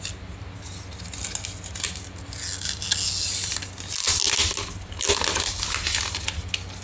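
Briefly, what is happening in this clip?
Clear plastic protective film being peeled off a new smartphone and pulled away, crinkling and crackling.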